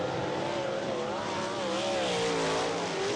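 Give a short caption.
Several sprint car engines racing on a dirt oval, their notes rising and falling as the cars lift for the turns and accelerate out of them.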